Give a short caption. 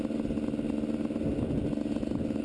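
2012 KTM 250 XCW's 250 cc two-stroke single running under load as the bike is ridden over grass.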